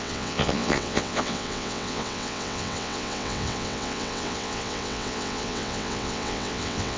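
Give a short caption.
Subaru Legacy's EJ25 2.5-litre flat-four idling steadily.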